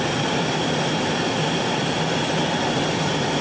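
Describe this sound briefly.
A car's air-conditioning blower running on high inside the cabin: a steady, even rush of air with a faint low hum under it.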